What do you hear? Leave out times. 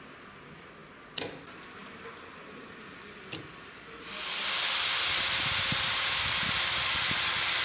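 Steel sleeve in a metal vise being worked: a few light ticks of marking out.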